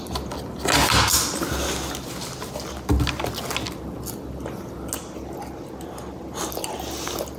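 Biting into and chewing a crisp fried alcapurria held in a paper bag. A loud crunchy bite comes about a second in and a smaller one near three seconds, then only faint chewing ticks.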